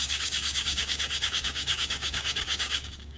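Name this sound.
sandpaper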